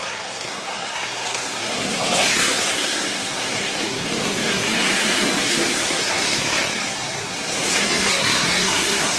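Several go-kart engines buzzing together as a pack of karts passes on the track, growing louder about two seconds in and swelling again near the end.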